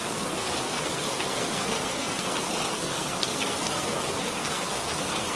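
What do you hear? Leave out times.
Steady rain falling on leaves.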